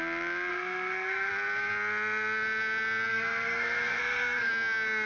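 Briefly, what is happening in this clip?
Honda sportbike engine heard onboard on track, its note climbing steadily as the bike accelerates.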